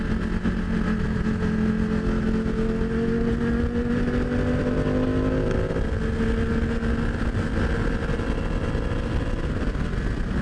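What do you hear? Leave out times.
Ducati 899 Panigale's V-twin engine pulling hard at highway speed, with wind rushing over the helmet microphone.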